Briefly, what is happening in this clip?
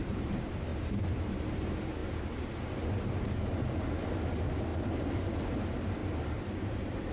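Heavy rain falling on a moving car's roof and windscreen, heard from inside the cabin over a steady low rumble of tyres and engine.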